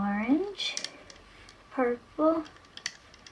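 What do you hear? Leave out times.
A girl's voice saying a few short words, likely the band colours, with a few light clicks of small rubber bands being stretched onto a plastic Rainbow Loom pegboard between them.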